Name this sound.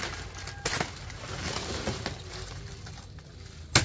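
knocking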